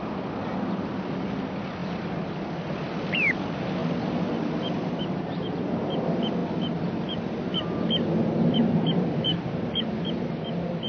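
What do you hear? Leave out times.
Little ringed plover calling.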